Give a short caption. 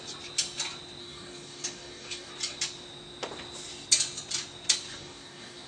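Irregular light clicks and knocks of hard objects being handled.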